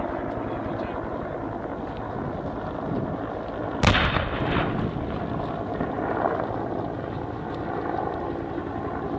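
A single distant explosion about three and a half seconds in: a sharp boom that trails off over about a second, over a steady low background rumble.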